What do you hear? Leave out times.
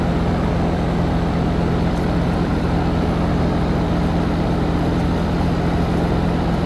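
Heat pump outdoor unit running with a steady hum as its compressor runs, freshly started on new start and run capacitors, a sign the failed-capacitor fault is cured.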